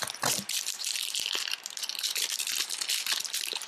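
Crinkling and crackling of a foil trading-card pack wrapper being handled and torn open, a quick, irregular run of sharp crackles and clicks.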